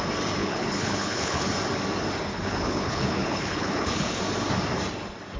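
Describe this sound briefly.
Automatic film-cutting machine running: a steady mechanical rattle and hum from its rollers and drives, with a faint steady high whine.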